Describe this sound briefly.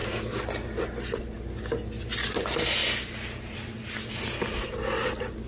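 Pages of a hardcover picture book being turned and handled.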